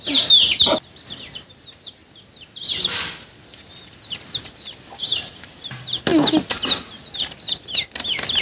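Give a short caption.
Domestic chickens calling.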